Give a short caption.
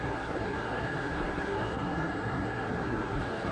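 Steady cabin drone of a Pilatus PC-12's single Pratt & Whitney PT6A turboprop engine and airflow during the departure climb.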